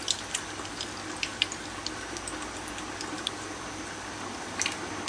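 Cooking oil poured in a thin stream into an empty pot preheated on a high flame until smoking: a steady pouring wash of noise with scattered small sharp crackles as the oil meets the hot metal.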